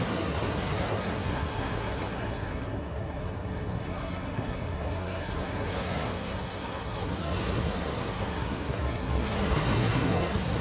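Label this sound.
waves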